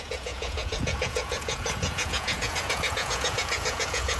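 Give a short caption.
G-scale Bachmann Big Hauler 4-6-0 model steam locomotive running along garden-railway track.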